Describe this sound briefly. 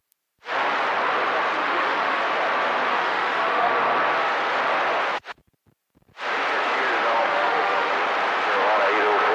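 CB radio receiver.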